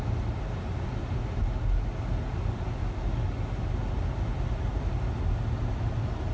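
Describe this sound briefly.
Steady low road-and-engine rumble of a vehicle being driven, heard from inside the cab.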